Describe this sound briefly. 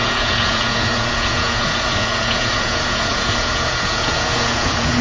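Handheld stick blender running steadily while submerged in cold-process soap batter, its motor giving a steady hum with a faint high whine, blending the batter toward trace.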